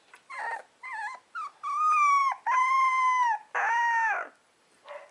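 Puppy howling: a few short whimpering yelps, then three long high howls in quick succession, each under a second.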